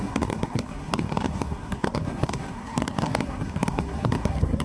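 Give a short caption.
Closing fireworks display: aerial shells bursting in rapid, unbroken succession, with dense crackling throughout.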